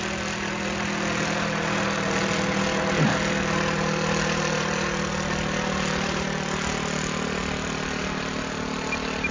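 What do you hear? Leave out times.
OS 95 four-stroke glow engine of a model de Havilland DH.60 Gipsy Moth biplane running steadily in flight.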